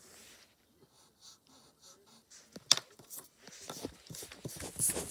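Pencil eraser rubbing back and forth on drawing paper in short scrubbing strokes that come thick and fast over the last two seconds, with a sharp tap about two and a half seconds in.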